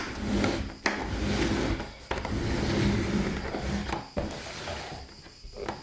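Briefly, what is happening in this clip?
Handling noises from an iMac G4: a run of sharp clicks and knocks over rubbing and rustling as its white dome base is gripped and the display is tilted on its chrome neck.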